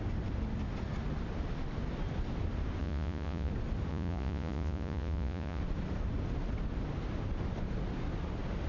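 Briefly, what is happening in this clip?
Steady wind rumbling on the microphone, with the wash of ocean surf beneath it.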